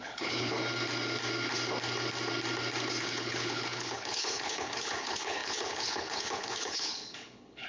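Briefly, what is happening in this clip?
Rancilio Rocky burr coffee grinder grinding coffee beans.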